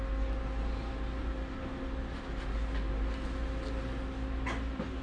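Interior running noise of a Vityaz-M (71-931M) low-floor tram in motion: a steady low rumble with a steady hum over it, and a single click about four and a half seconds in.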